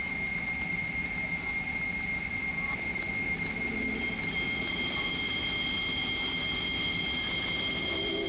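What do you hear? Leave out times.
Ambient soundtrack of a steady rain-like hiss that slowly swells, with a steady high whistling tone throughout.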